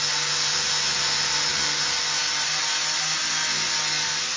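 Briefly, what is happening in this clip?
Angle grinder running steadily with a high whine, its disc grinding down the weld bead on an alloy aircraft fairing.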